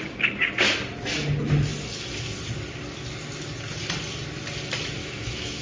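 Water running from a bathroom tap into a stone trough sink and over hands being washed under it, starting about half a second in.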